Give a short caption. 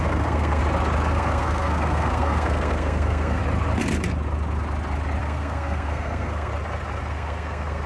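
MAN 26.322 truck's six-cylinder diesel engine running.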